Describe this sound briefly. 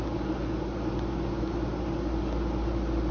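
Steady cabin drone of a Boeing 737-800 in flight, heard from a window seat beside its CFM56-7B turbofan engine: a deep, even rumble with a few steady low hums riding on it.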